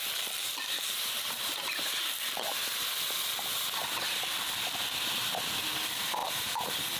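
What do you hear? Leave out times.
Chopped pork with lemongrass and shallots sizzling in a hot pan.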